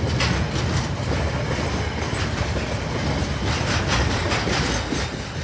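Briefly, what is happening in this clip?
Freight train's container and curtain-sider wagons rolling past at close range, a loud steady rumble with irregular wheel clacks on the rails.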